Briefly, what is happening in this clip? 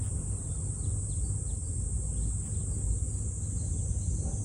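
Steady, high-pitched chorus of insects, with a faint low rumble underneath.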